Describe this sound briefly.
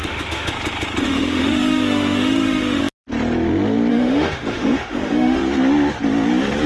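Off-road motorcycle engine ridden hard over rough ground, revved up and down in quick, repeated throttle bursts as the bike climbs over rocks.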